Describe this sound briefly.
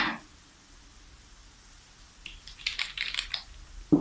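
Light handling noises of small nail-product bottles on a work surface.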